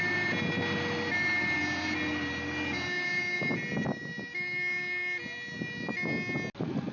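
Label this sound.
fire engine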